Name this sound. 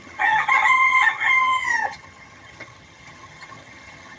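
rooster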